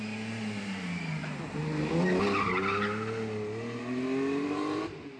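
Rally car's engine coming off the throttle as it brakes into a junction, then accelerating hard away with a gear change about five seconds in. A short tyre squeal about two seconds in, as the car turns.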